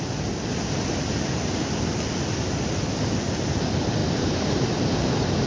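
Steady, loud rush of a large waterfall in flood, heavy water of the Kaveri pouring over the falls, swollen by dam releases upstream.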